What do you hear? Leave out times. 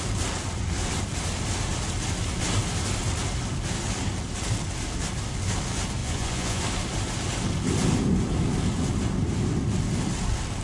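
Heavy rain pelting a moving car's roof and windscreen, heard from inside the cabin, over the steady rush of tyres on a waterlogged road.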